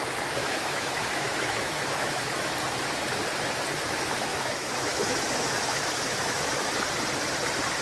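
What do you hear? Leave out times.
A stream running steadily over rocks.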